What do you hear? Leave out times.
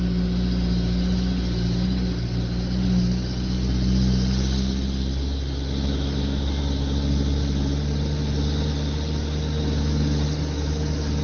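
Truck engine running steadily under way, heard from inside the cab.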